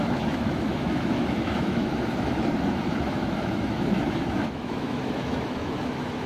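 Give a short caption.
Water rushing and churning as it pours out through the opened sluice gate of a tiger prawn pond being drained for harvest, a loud steady rush.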